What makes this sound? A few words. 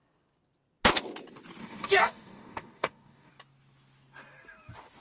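shotgun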